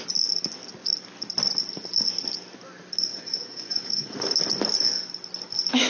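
A puppy and a cat play-fighting on a fabric couch: scuffling and rustling in short noisy bursts, the loudest right at the start and again about five and a half seconds in. A thin high-pitched tone keeps breaking off and coming back underneath.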